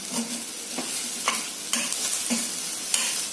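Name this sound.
stirring spoon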